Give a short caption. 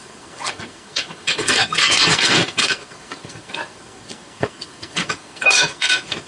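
Steel parts of an old rusty leghold trap and a flat steel bar clinking and clattering together as they are handled and fitted on a concrete floor, in short irregular bursts.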